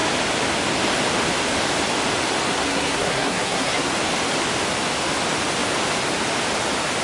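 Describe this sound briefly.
Steady rushing of sea surf breaking on a rocky shore together with water falling down a sea cliff, shifting slightly in level a few times.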